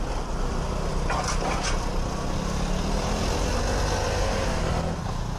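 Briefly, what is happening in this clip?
Riding noise from a Honda Click 125 scooter moving slowly through a traffic jam: a steady low engine hum and rumble, with other vehicles around.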